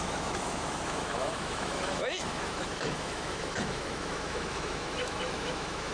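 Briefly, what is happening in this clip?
Steady outdoor background at a car meet.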